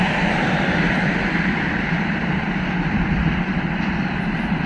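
Steady rumble of a freight train receding down the line, its wagons running on the rails.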